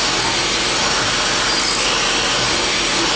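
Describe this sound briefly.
1995 Haas VF-3 CNC vertical mill cutting a metal soft-jaw block with an end mill: a steady cutting noise with a whine.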